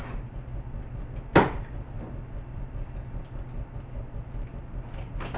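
Two sharp knocks about a second and a half apart, the second the louder: the flaps of a cardboard TV box being pulled open and slapping against the box, over a steady low hum.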